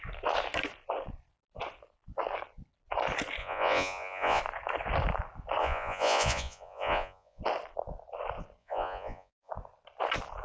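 Footsteps crunching on rough roadside ground at a walking pace. The first few seconds hold only scattered steps, then about two to three steps a second.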